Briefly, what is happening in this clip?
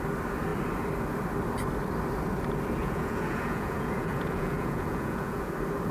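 Steady road and engine rumble heard inside a moving car.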